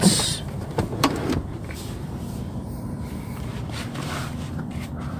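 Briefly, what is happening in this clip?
Steady low hum inside a stationary SUV's cabin.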